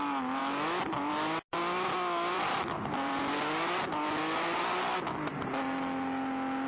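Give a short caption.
BMW E30 engine.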